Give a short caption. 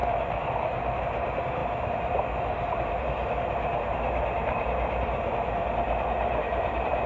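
Passenger cars of a steam-hauled train rolling past on the rails: a steady, even rumble and rush of wheels on track that holds level throughout.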